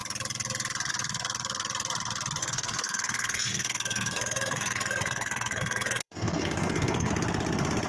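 Engine of a small outrigger fishing boat running steadily under way, its rapid firing pulses heard throughout. After a brief dropout about five and a half seconds in, it comes back louder in its lower range.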